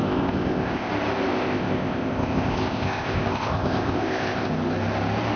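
Monster truck engine running loud and steady under throttle, its pitch shifting a little as the driver works it.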